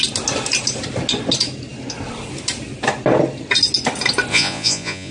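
Vegetable oil poured from a bottle into an empty stainless-steel pot, with light clinks and taps of metal and glass and one sharper knock about three seconds in.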